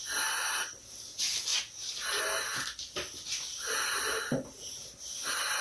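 Hand-pump vacuum oil extractor drawing engine oil up its tube from a lawn mower's crankcase through the dipstick tube, with faint hissing slurps of air and oil that come and go.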